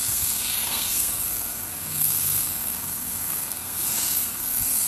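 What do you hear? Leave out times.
Cheap pistol-grip airbrush (a 0.3 mm Iwata Revolution clone) spraying paint.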